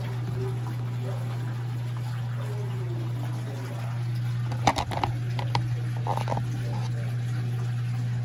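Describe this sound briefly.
Consul Super Cargo CWL10A top-loading washing machine draining its soapy wash water: the drain pump hums steadily under the sound of running water.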